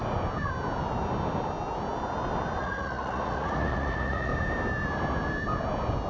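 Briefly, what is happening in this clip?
Wind buffeting a paraglider pilot's camera microphone in flight, a steady rushing rumble. A thin whistle wavers up and down in pitch over it.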